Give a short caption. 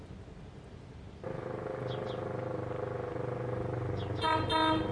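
Wolo Big Boy Max electric air horn on a Yamaha R3 sport bike sounding in a sound test.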